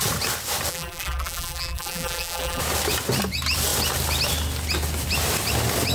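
Plastic garbage bags rustling and crinkling as they are pulled about with a metal reach-grabber inside a steel dumpster, with small clicks and knocks. Short high squeaks recur throughout.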